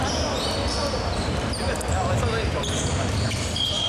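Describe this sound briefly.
Basketball bouncing on a hardwood court, with indistinct voices echoing in a large sports hall.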